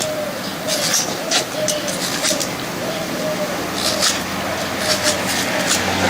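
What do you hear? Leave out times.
Knife blade slicing through the rubber of a tyre: faint, scattered sharp clicks and creaks as the blade works through the rubber.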